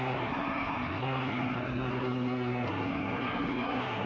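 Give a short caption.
Mercedes-Benz Unimog engine running steadily under load off-road.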